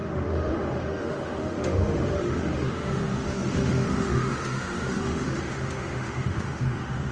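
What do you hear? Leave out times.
Small electric model train running on its track through the village display, a steady rumbling whir.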